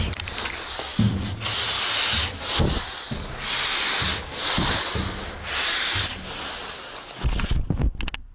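Laboured breathing through a low-oxygen training mask, each breath a loud hiss through the mask's valves, about one every two seconds, with low thuds between breaths. Near the end come strained groans: the breathing of hard exertion, climbing stairs under heavy load with restricted air.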